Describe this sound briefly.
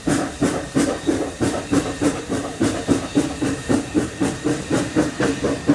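GWR steam railmotor No. 93 pulling away.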